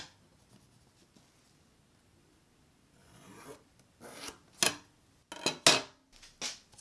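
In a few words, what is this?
wood rasping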